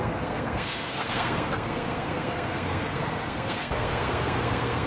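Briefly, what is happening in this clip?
Production-line machinery noise: a steady hum and hiss.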